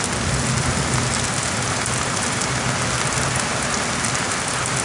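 Kimchi pancake batter frying in oil in a pan: a steady sizzle with scattered crackles and pops.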